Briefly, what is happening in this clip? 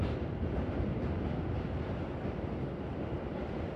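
Subway train running at speed, heard from inside the car: a loud, steady rumble of wheels and motors on the rails.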